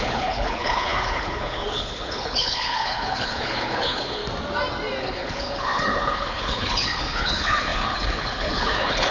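Basketball dribbled on a hardwood gym floor, with voices calling out across a large, echoing gymnasium.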